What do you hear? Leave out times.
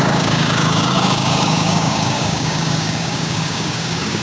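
A motor vehicle passing by.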